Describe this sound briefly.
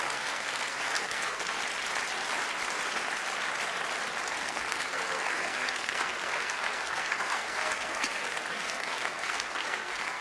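Audience applauding.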